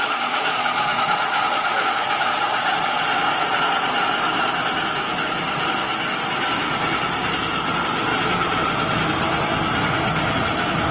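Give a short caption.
Durango & Silverton K-36 2-8-2 steam locomotive No. 481 standing in steam on a turntable while it is turned, giving a steady loud hiss.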